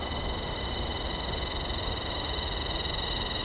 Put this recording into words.
In the woods, Sound of insects, Wind, Zoom H2n MS +XY